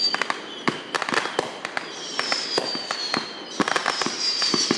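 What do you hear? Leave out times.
Fireworks going off in quick succession: a dense run of bangs and crackles, with several high falling whistles among them.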